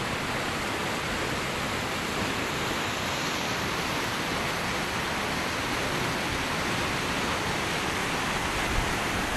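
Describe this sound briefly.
River rapids rushing over rocks and boulders, a steady loud rush of whitewater.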